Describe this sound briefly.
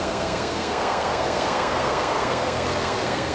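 Car engine driven hard through an autocross cone course, rising and falling in pitch as it accelerates and slows between cones, under heavy wind and road noise on the camera's microphone.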